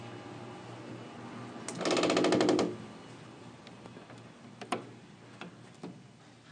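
A steady low hum, broken about one and a half seconds in by a loud, fast rattle lasting about a second, followed by a few light clicks or knocks.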